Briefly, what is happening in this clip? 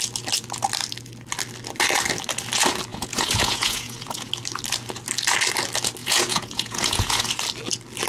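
Foil wrappers of 2014-15 Prism basketball card packs being torn open and crinkled by hand, in irregular crackling bursts.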